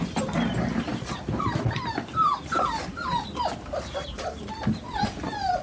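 Brittany puppies whimpering and squeaking: a string of short, high calls that each drop in pitch, about two or three a second, with a few light knocks among them.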